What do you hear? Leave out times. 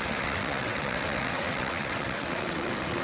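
Steady rushing of the Seti River's muddy floodwater in spate, mixed with wind.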